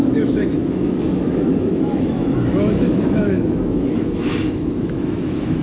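Background chatter of other diners over a steady low rumble.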